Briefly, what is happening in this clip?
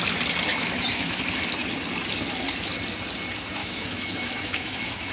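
Water running and trickling into a recirculating eel tank through its PVC pipes, steady throughout.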